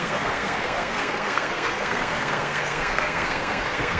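Opera-house audience applauding steadily as the conductor takes his place in the pit at the start of the act.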